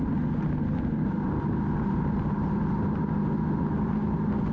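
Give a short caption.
Yamaha MT-07's 689 cc parallel-twin engine running at a steady cruise, a constant drone whose pitch holds nearly level with only slight shifts in speed.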